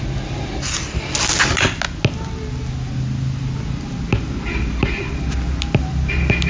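A stylus on a drawing tablet: a brief loud rustling scrape about one and a half seconds in, then a handful of sharp taps and short faint scratches as the pen touches down and draws.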